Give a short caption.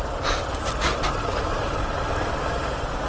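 Motorcycle riding along a rough dirt track: a steady low rumble from engine and ride.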